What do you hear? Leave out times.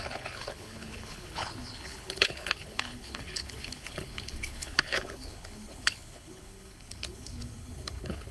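Snail shells being cracked and picked apart by hand over a plastic bowl: scattered crunches and clicks of shell.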